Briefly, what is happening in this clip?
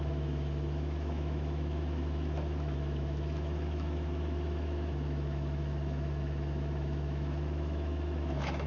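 Mini excavator's diesel engine running steadily, its note shifting slightly a few times.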